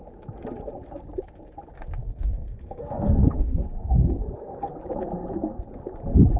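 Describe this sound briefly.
Muffled water sloshing and rushing around a submerged action camera, rising and falling in irregular low swells, with scattered small clicks.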